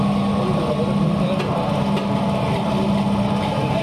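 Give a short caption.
Electric band saw running with a steady hum, its blade cutting through fish.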